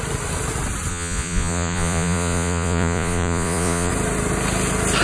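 A small engine running steadily with an even hum.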